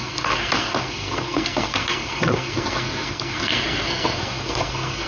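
Small screwdriver tightening a screw into the plastic underside cover of a Toshiba Satellite laptop: faint, irregular light clicks and taps as the tip works the screw and the hand shifts against the case.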